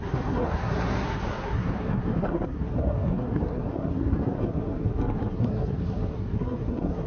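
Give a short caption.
Wind rushing over the microphone of a bike-mounted camera while riding, a loud, steady low rumble that rises and falls a little with the ride.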